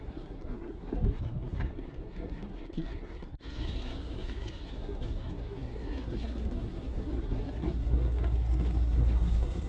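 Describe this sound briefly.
Oggi Velloce gravel bike rolling over stone paving, a continuous rough rattle of tyres and frame with many small knocks and a low rumble.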